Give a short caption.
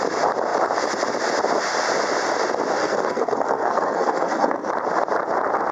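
Steady rushing wind noise on the microphone aboard a moving open sightseeing boat, with the boat and water noise underneath.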